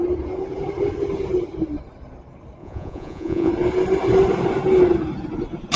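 Vehicle engine noise at a gas station while a fuel pump dispenses, swelling twice with a steady hum that drops in pitch as each swell fades, like cars driving past. A single sharp click comes near the end.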